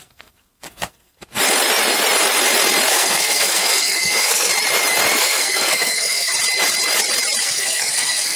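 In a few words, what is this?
orbital sander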